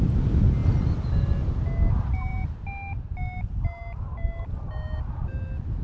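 Paragliding variometer beeping about twice a second, signalling that the glider is climbing in lift; the pitch of the beeps rises and then falls back as the climb strengthens and eases. Behind it is a steady rush of airflow on the microphone.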